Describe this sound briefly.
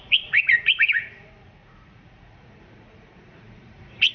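Red-whiskered bulbul singing.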